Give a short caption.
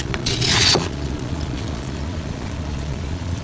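Llama spitting.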